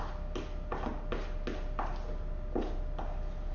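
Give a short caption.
Thick cookie dough being stirred by hand in a clear plastic tub.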